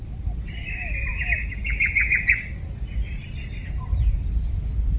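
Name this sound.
bird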